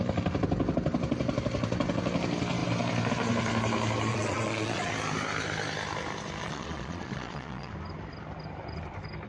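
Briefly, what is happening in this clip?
Helicopter flying past.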